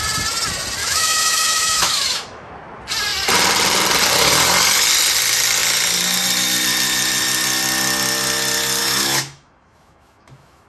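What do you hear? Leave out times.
Ryobi cordless driver sinking a long HeadLOK lag screw into stacked Douglas fir timbers, in two runs.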